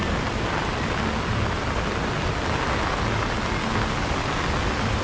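Steady hiss of heavy monsoon rain, even and unbroken throughout.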